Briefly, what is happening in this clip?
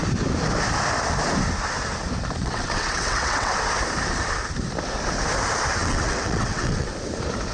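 Wind buffeting the microphone of a camera carried by a downhill skier.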